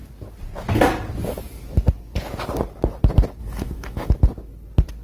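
A phone being handled close to its microphone: a brushing rustle about half a second in, then a series of short, light knocks and taps.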